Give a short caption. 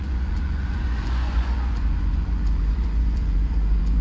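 Engine and road noise of a slow-moving car, a heavy steady low rumble.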